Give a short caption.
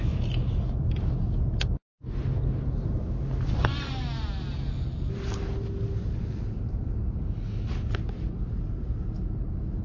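Wind rumbling on an action-camera microphone by the water, broken by two brief silent gaps.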